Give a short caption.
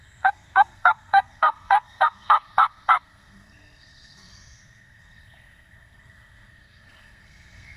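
Turkey yelping.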